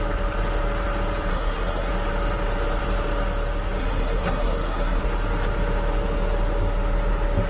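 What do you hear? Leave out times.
Merlo 42.7 140 TurboFarmer telehandler's diesel engine idling steadily with a steady whine, heard inside the cab with the door open.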